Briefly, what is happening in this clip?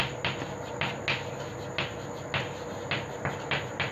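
Chalk tapping and scraping on a blackboard while words are written.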